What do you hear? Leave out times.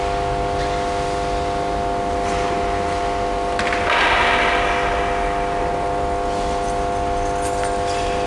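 A steady hum of several held tones throughout. Over it come faint clicks and small clinks of altar vessels being handled.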